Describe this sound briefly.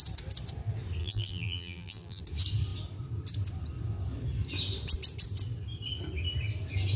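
Male Van Hasselt's sunbird (kolibri wulung) singing in full voice.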